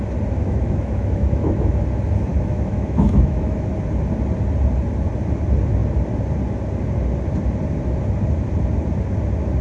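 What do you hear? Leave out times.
Steady low rumble of a moving Akita Shinkansen Komachi train, heard inside the passenger cabin.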